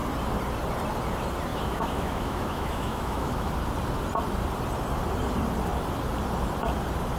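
Walking stick tapping on a brick-paved path, three short sharp taps about two and a half seconds apart.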